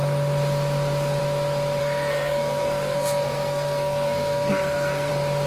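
A steady electrical hum made of a few constant tones, with two faint soft taps, one midway and one about four and a half seconds in.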